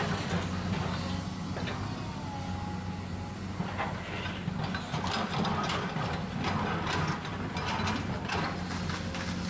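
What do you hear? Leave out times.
Excavator demolishing a house.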